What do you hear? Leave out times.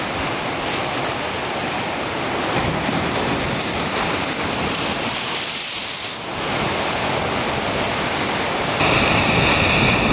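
Ocean surf breaking and foaming over rocks along a rocky shoreline.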